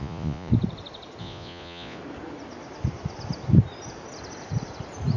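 Open-field ambience: rapid, high-pitched chirping trills come and go, over irregular low gusts of wind buffeting the microphone.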